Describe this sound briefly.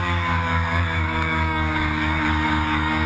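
Sport motorcycle engine at track speed, its pitch climbing and falling as the rider works through the gears.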